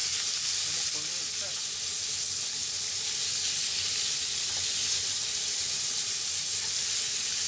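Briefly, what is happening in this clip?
Slices of pork belly sizzling steadily in a frying pan over a gas flame.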